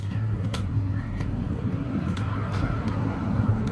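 A handful of light, scattered clicks and taps as small parts of a foot pump's inlet valve are handled, with a steady low hum underneath.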